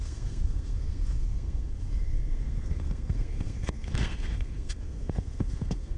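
Footsteps through bamboo undergrowth: a string of sharp snaps and crackles of twigs and dry leaves, thicker in the second half, over a steady low rumble of wind and handling on the camera microphone.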